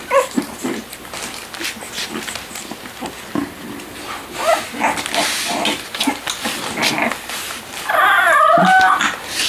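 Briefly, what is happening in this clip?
A very young bulldog puppy vocalizing in a string of short, squeaky yips and whimpers.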